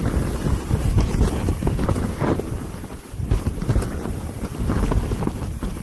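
Mountain bike descending a rooty dirt trail: tyres running over dirt and roots, with repeated knocks and rattles from the bike over the bumps and wind buffeting the microphone.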